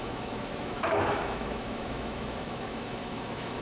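A single short clunk of a lathe headstock's speed-selector lever being shifted, about a second in, over a faint steady background.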